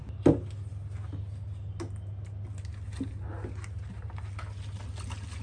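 Soapy water in a plastic bucket being stirred and splashed with a dish brush, with small clicks and taps. One sharp knock about half a second in, over a low steady hum.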